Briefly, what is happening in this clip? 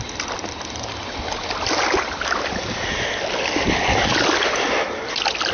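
Water splashing and lapping in the shallows at the shoreline.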